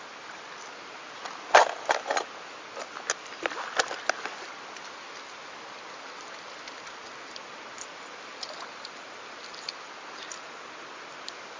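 Small metal clicks and jingles of treble hooks and hook rings being handled while the hooks on a hard fishing lure are swapped. A quick cluster comes about one and a half to four seconds in, then a few scattered ticks. Beneath them runs the steady rush of flowing river water.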